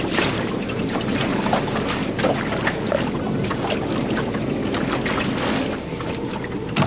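Water rushing and splashing along the hull of a small wooden sailing dinghy under way, with wind noise on the microphone. Many small splashes run through it, and one sharper knock or slap comes near the end.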